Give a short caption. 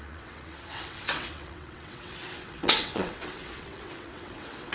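A few knocks and thumps.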